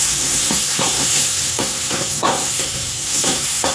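Chicken gizzards and liver sizzling in hot oil in a wok, throwing up heavy steam, with a stirring utensil knocking and scraping against the wok every half second or so; the loudest knock comes about two and a half seconds in. The hard sizzle and steam come from the giblets' high water content, which is what keeps the oil from flaring.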